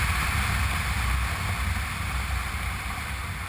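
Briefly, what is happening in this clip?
Honda Transalp's V-twin engine running as the motorcycle rides along a gravel track, under wind rushing over the camera microphone.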